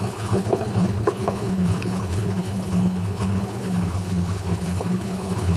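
Steady low buzzing hum picked up by a 360 camera riding on a kitesurfer as he skims across the water, with a few faint ticks about half a second in.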